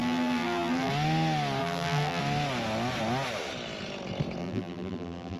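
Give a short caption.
Cordless power drill running in several separate runs, the motor whine dipping and wobbling in pitch under load as it drives screws into wooden fence runners.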